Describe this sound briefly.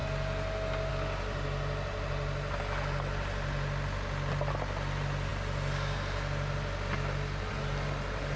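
Sumitomo S265F2 long-reach excavator's diesel engine running steadily under load, a low pulsing hum, with a higher steady whine that comes and goes as the boom and bucket move.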